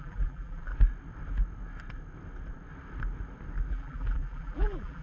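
Horse's hoofbeats thudding dully on a sandy track, with wind rushing over a helmet camera's microphone and a few light clicks of tack. A short rising-and-falling voice call near the end.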